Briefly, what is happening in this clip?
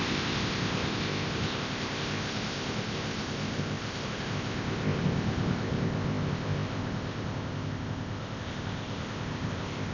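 Small waves on Lake Superior breaking and washing up a sandy beach.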